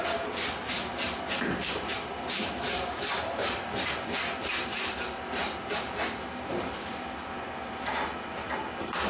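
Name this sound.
fish scaler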